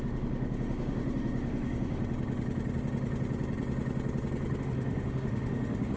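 Small boat's engine running steadily with a fast, even pulse, cutting off abruptly near the end.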